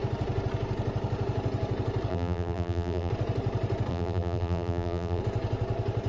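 Motorcycle engine running steadily, with an even, rapid pulse, as the bike rides an off-road track.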